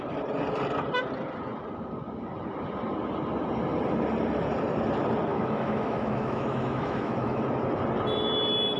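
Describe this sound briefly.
Heavy trucks and other traffic passing on a highway.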